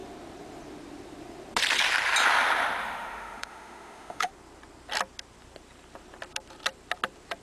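A single shot from a CZ 452 American .22 bolt-action rifle about one and a half seconds in, its ring dying away over a second and a half. Then the bolt is worked, with a run of sharp metallic clicks as the spent case is ejected and the next round chambered.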